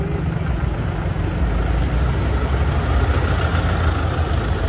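A large vehicle's engine running at idle, a steady low rumble that grows louder about one and a half seconds in.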